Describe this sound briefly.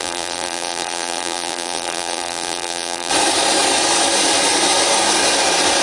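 Compressed-air-operated wet and dry vacuum cleaner running steadily: a loud, even hiss of rushing air as its brush nozzle sucks spilled flux powder off the floor.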